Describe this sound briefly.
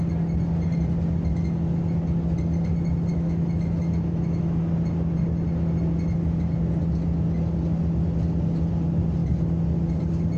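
Inside a NABI 45C-LFW transit bus on the move: a steady engine and road drone.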